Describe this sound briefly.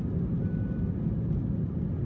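Cabin noise of an Airbus A321 at takeoff thrust, heard from a seat over the wing: a steady, loud roar of the jet engines and rushing air as the airliner leaves the runway and climbs out.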